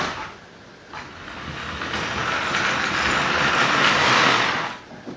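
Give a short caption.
Model class 47 locomotive and its coaches running along the layout's track, a steady rumble of motor and wheels.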